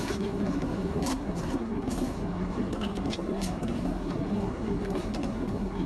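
Steady low hum of a car idling, heard inside the cabin, with a few faint clicks and rustles as people eat pizza.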